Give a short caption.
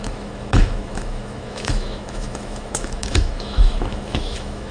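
Trading cards being handled: cards flicked, tapped together and set down on a desk, making scattered light clicks and taps.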